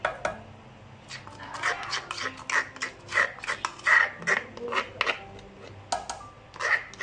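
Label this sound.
mortar scraping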